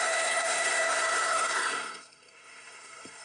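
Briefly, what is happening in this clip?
An electric power-tool motor running with a steady whine.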